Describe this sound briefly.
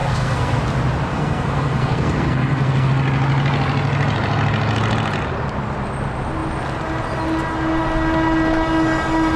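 Street traffic noise: a heavy vehicle's engine runs past with a low hum.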